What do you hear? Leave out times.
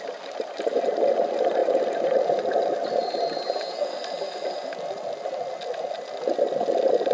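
Scuba diver breathing through a regulator underwater.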